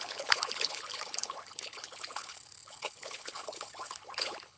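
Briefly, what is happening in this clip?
Water trickling and splashing in a run of small irregular clicks, with a high hiss that cuts in and out.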